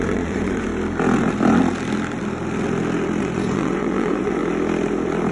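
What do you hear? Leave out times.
Homemade pool ball polisher running: its electric motor hums steadily while it oscillates and spins the pool balls in a carpet-lined bucket.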